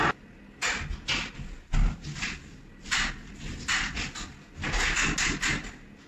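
Facade roller on a telescopic pole rolling thinned joint compound over drywall tape joints on a ceiling, a second coat over the tape. It makes a series of short, irregular wet rolling strokes with brief pauses between them.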